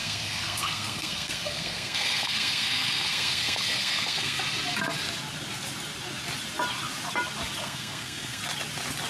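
Metal ladle and tongs stirring and scraping in an aluminium pot of boiled pork, with liquid sounds. After a cut, a steady hiss with a few sharp metal knocks as a frying pan is handled and set on a clay charcoal stove.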